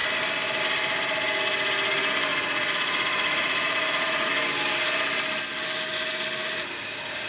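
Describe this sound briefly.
EXAKT 312 diamond band saw running, its diamond-coated band grinding through a fresh bone and tissue specimen with a steady whirring hiss.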